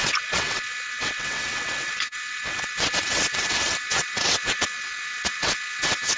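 Aerosol carb and choke cleaner hissing through a thin extension straw into a carburetor body's passages, a steady spray broken by many short, louder bursts as the nozzle is pressed again and again, flushing out the fuel and air circuits.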